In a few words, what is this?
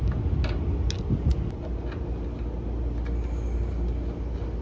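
valve core tool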